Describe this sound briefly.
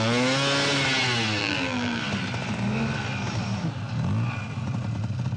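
Trials motorcycle engine revving up and down again and again as the rider blips the throttle under load on a steep muddy climb.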